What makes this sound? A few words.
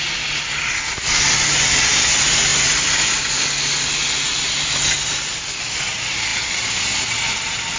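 sprinkler head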